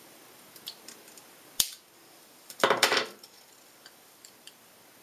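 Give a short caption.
Small metal clicks and snips of hand dental instruments, a locking clamp and pliers, twisting and trimming orthodontic ligature wire at the teeth while the jaws are wired shut. The clicks are scattered.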